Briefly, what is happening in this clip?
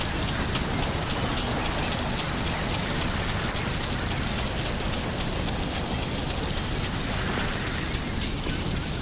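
Garden sprinkler water falling on shrub leaves: a steady hiss of spray with many small droplet pats.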